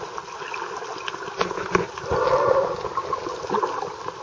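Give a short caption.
Muffled underwater sound picked up by a camera in a waterproof housing: water movement and bubbles, with scattered sharp clicks and knocks.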